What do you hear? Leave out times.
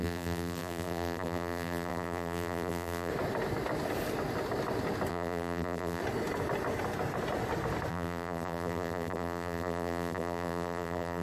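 Homemade crab pot puller running, its motor-driven sheave hauling rope up over a guide roller with a steady hum and frequent small clicks and rattles.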